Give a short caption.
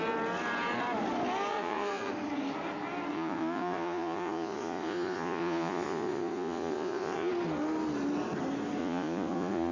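Several Lightning Sprint cars racing on a dirt oval, their high-revving engines rising and falling in pitch as they go through the turns and down the straights, with a few engine notes overlapping at once.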